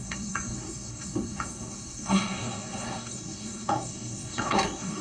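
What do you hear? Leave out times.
A steady high insect chorus throughout.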